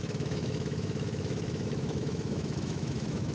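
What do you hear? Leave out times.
Engine of a motorized outrigger boat running steadily under way, with wind and water noise.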